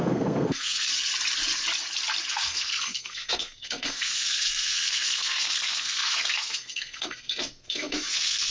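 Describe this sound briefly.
A bathroom sink tap running, water pouring and splashing into the basin while a dog washes its paws under the stream, with a few short breaks.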